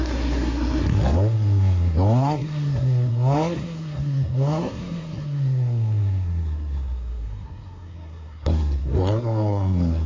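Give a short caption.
Mitsubishi Lancer Cedia's four-cylinder engine being blipped on the throttle through its new high-flow catalytic converter, REB spiral resonator and HKS muffler.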